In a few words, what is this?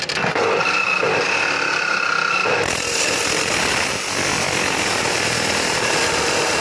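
chop saw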